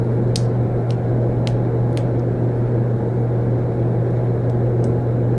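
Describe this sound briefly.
Steady low hum under faint room noise, with a few soft clicks; no singing.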